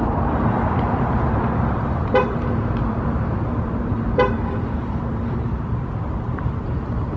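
Two short horn toots about two seconds apart over steady outdoor traffic noise and a low, even hum.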